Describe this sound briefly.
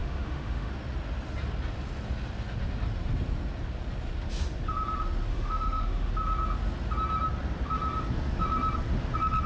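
An International dump truck and a LeeBoy 8515B asphalt paver run their diesel engines with a steady low rumble, broken by a few short air hisses.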